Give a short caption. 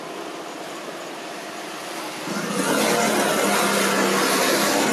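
Engine and road noise of city traffic heard while riding in an auto rickshaw, swelling and fading in waves.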